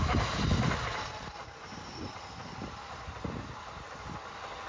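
Kintetsu 80000 series 'Hinotori' electric limited express passing close by with a rushing running noise. Low thumps make the first second the loudest part, and the noise then eases to a steadier rush as the cars go by.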